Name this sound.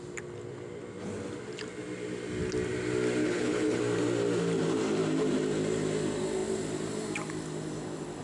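vehicle engine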